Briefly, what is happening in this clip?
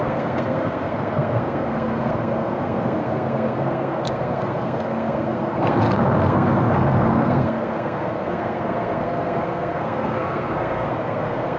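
Honda Civic being driven, heard from inside the cabin: a steady engine hum with road and tyre noise.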